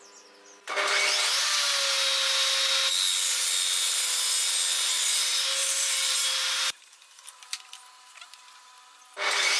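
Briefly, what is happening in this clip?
Table saw running and cutting into a wooden workpiece clamped upright in a tenoning jig, cutting a tenon cheek.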